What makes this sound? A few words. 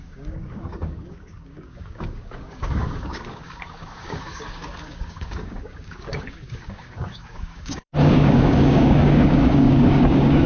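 motorboat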